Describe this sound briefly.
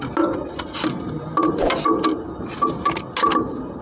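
Socket wrench on a long steel extension bar being worked on a truck's torque rod bolt: a dozen or so sharp, irregular metal clicks and clinks with a short ring, some in quick pairs.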